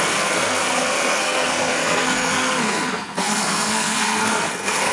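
Electric food processor running, grinding feijoa with sugar into a purée. The motor noise dips briefly about three seconds in and again near the end.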